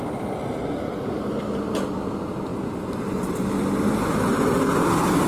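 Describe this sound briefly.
Police van's two-tone siren, a high and a low tone alternating steadily.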